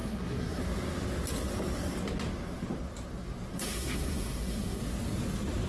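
Steady low hum inside a Chu-kuang express passenger coach, with two sharp knocks from the coach's sliding interior door and fittings about one and a half seconds in. A steady hiss sets in suddenly about three and a half seconds in.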